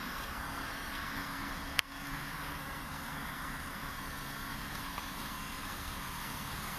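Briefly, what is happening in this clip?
Steady hum and whir of a standing ED4M electric train's underfloor equipment running.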